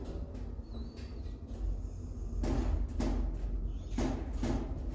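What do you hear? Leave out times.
Passenger lift car travelling up its shaft.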